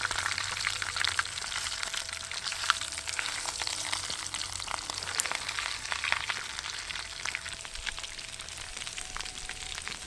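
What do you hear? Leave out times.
Raccoon thigh meat deep-frying in hot oil and rendered fat.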